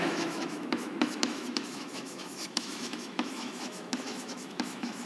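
Chalk writing on a chalkboard: scratchy strokes broken by irregular sharp taps as letters are written.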